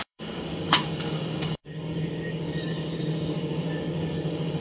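Curry cooking in an aluminium pan on a gas stove: a steady low hum with a bed of noise, and a single metal clink about a second in. The sound drops out briefly twice at cuts.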